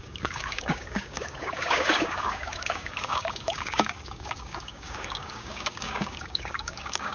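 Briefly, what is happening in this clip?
River water splashing and sloshing in irregular bursts around a person wading and groping by hand in the shallows, with scattered small knocks.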